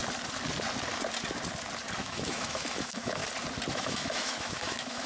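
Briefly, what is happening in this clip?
Mountain bike riding over a leaf-strewn forest trail: tyres on leaves and dirt, with irregular clicks, knocks and rattles from the bike jolting over the bumps.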